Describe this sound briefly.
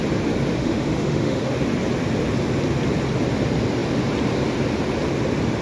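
Steady rush of river water.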